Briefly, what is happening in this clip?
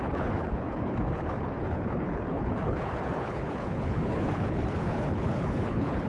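A car driving at speed: a steady rumble of tyre, road and wind noise, heard from inside the car.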